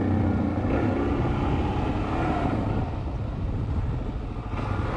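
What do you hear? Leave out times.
Suzuki DR-Z400S single-cylinder four-stroke engine running as the motorcycle is ridden at low speed.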